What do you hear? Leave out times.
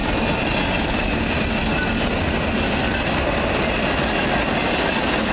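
A long mixed freight train of covered hoppers, tank cars and boxcars rolling past, the steel wheels on the rails making a steady, unbroken rumble and clatter.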